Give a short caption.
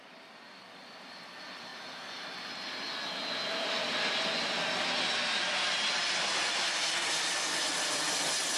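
Boeing 747-400 jet airliner's four turbofan engines on landing approach.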